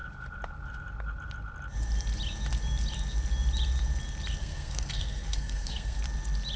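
Background ambience changing about one and a half seconds in: a low hum with a few faint clicks gives way to birds chirping in short, repeated calls over a steady hum.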